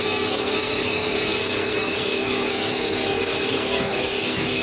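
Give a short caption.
Nylon zipper coil-making machine running steadily: a continuous mechanical whir with a steady hum.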